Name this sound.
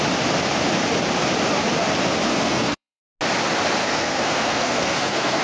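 spillway water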